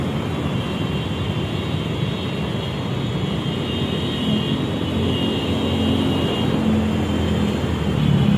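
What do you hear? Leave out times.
Road traffic of buses, cars and motorbikes passing.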